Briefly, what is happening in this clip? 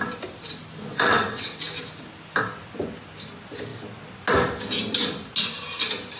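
A wrench turning the screw of a gear puller to draw a stuck pulley off a mower-deck spindle, held on by a keyway and no set screw.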